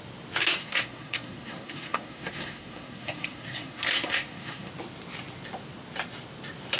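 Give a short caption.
Corner rounder punch clicking through paper corners.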